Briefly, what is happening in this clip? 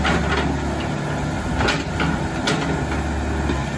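Volvo ECR88D 8.8-tonne excavator's diesel engine running under load as the machine works its hydraulics and moves about on concrete. A low drone swells and drops in stretches, and many sharp clanks and knocks come through it.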